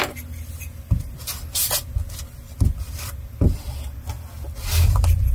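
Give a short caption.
Paper handling at a craft table, heard as scattered tearing sounds, clicks and taps.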